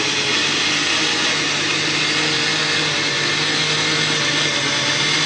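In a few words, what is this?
model turntable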